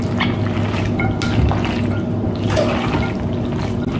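A spatula stirring a wet tuna and macaroni salad in a glass bowl: faint squelching with a few light clicks against the glass.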